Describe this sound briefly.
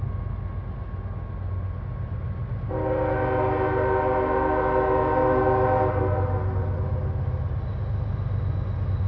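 Diesel locomotives of a heavy CSX coal train rumbling low throughout while the horn sounds a chord.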